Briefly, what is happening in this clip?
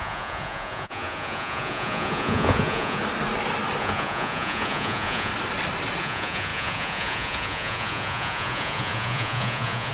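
00 gauge model train running on the layout.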